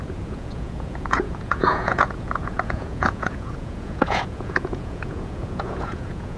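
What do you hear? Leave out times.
Small clicks, taps and scrapes of hard plastic as a battery is pushed at the battery compartment of a Canon PowerShot SX610 compact camera and the camera is turned in the hands.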